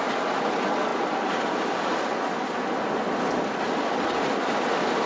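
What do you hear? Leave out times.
Sea surf breaking and washing over a rocky shore: a steady rush that swells a little now and then.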